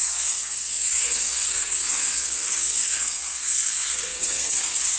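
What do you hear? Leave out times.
Water hissing steadily from a handheld shower sprayer and splashing onto hair as shampoo is rinsed out.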